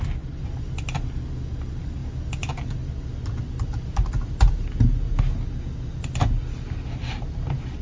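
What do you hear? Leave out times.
Typing on a computer keyboard: irregular keystrokes and clicks spread through the whole stretch, over a low steady hum.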